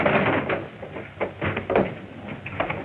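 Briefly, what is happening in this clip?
Screen fistfight.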